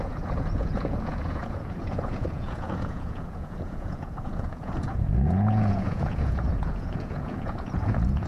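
Maruti Gypsy 4x4 crawling over a bed of loose river stones, the rocks clattering and knocking under its tyres, with its engine running underneath. About five and a half seconds in, the engine revs up and back down.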